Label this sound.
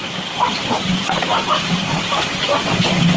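chicks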